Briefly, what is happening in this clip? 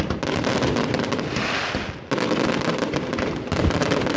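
Aerial fireworks shells bursting.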